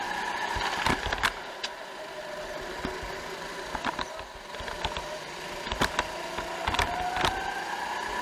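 Sodi go-kart's engine running under racing load, its pitch sagging through the middle and rising steadily in the last few seconds as the kart accelerates out of the corner. Several sharp knocks and rattles from the kart cut through the engine note.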